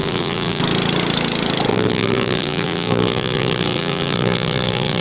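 The small engine of a homemade go-kart monster truck running under load as the truck crawls through a mud puddle, its pitch rising and falling with the throttle. A couple of short knocks come about one and a half and two and a half seconds in. The owner puts its struggle down to the belt-to-chain drive, which leaves it short of torque in the mud.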